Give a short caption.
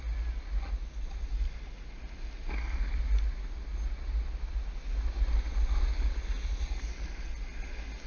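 Wind buffeting the microphone of a head-mounted action camera at speed, with the rush and scrape of a snowboard carving over hard groomed snow, swelling and easing with each turn.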